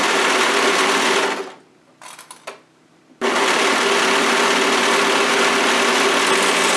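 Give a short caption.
Brother overlocker (serger) stitching a knit side seam and underarm sleeve seam in one continuous line. It runs at a steady speed in four stretches with short stops between them.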